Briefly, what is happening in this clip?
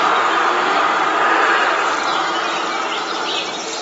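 Nestling birds cheeping in short, high chirps as a mealworm is held over their open beaks: the begging calls of hungry young birds.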